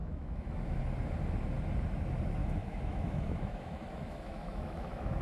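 Steady low rumble with wind buffeting the microphone on a ferry's open top deck, as the ship is being towed off its berth by tugboats.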